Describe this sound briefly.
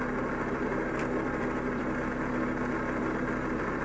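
Benchtop drill press running steadily at speed, its motor humming evenly as it spins a PVC pulley disc chucked on a bolt like a lathe.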